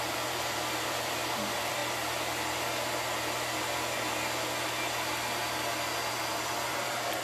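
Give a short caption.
Steady whir of rushing air from a motor-driven fan or blower, with a constant low hum underneath, unchanging throughout.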